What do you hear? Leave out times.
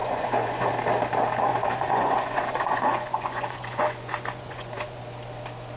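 AquaClear 70 hang-on-back aquarium filter priming after being plugged in: a steady low motor hum under gurgling and bubbling as water fills the filter box.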